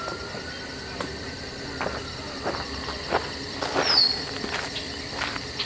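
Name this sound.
siren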